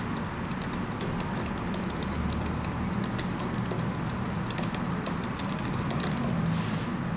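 Typing on a computer keyboard: a run of quick, irregular key clicks over a low steady hum.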